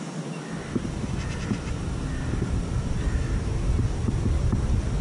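Wind rumbling on the microphone, with a few faint, scattered clicks and faint distant animal calls.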